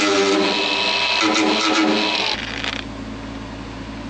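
Cordless angle grinder with a thin cutoff wheel cutting through a sheet-steel firewall, its motor whine steady under the cutting noise, which grows uneven as the wheel bites. The grinder switches off about two and a half seconds in.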